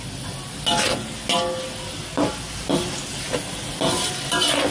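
A metal slotted spatula knocking and scraping against a steel wok while stirring rendang spice paste frying in oil. About half a dozen sharp knocks start about a second in, each leaving a brief metallic ring, over a steady sizzle.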